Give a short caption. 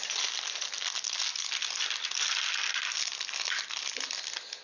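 Small clear plastic bag of LEGO pieces crinkling as it is handled, with many small clicks.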